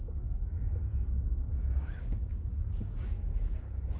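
Low, steady road and engine rumble inside a moving car's cabin, with two faint high chirps about halfway through and near the end.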